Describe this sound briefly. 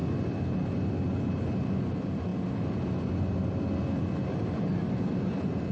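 Seaplane's propeller engine in flight, heard from inside the cabin: a loud, steady drone with a deep rumble and a faint high whine, unchanging throughout.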